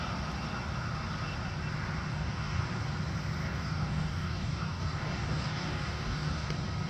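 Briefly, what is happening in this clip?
Airbus A320-200 jet engines running at taxi power.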